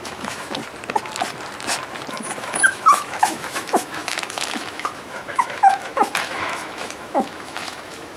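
Three-week-old puppies whimpering: short, high squeaks that slide downward, a bunch about two and a half seconds in and another, the loudest, about five and a half seconds in, with small clicks between them.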